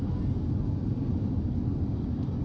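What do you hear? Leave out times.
Steady low rumble of engines and airflow heard inside the passenger cabin of a Boeing 787-9 Dreamliner during take-off.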